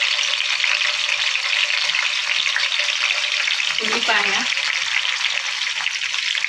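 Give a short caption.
Green chillies and cumin seeds sizzling steadily in hot oil in a frying pan for a tempering.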